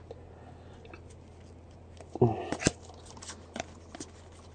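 Trading cards being flipped through by hand: soft scattered clicks and rustles of card stock sliding over card stock, with a short murmur of a voice about halfway through.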